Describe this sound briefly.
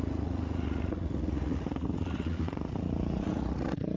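Yamaha Raptor 700 sport quad's single-cylinder four-stroke engine running and revving up and down while ridden over a rough dirt trail, with clatter and knocks from stones and the chassis.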